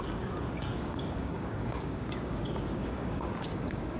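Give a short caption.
Tennis rally.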